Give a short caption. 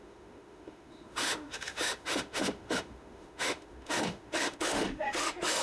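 Power drill driving screws into a door jamb in stop-start trigger bursts.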